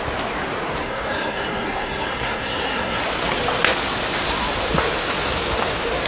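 Steady high buzz of insects, with a sharp snap about halfway through as a large leaf is broken off a plant, and a few lighter cracks of stems and leaves being handled after it.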